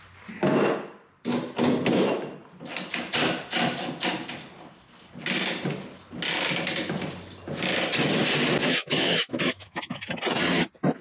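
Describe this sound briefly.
Items being pulled out of an ATV's rear cargo box: a run of irregular scrapes, rattles and thunks as things are lifted out and set down.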